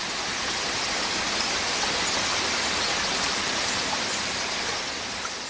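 Flowing river water, a steady rushing that swells in over the first second or so and fades away over the last couple of seconds.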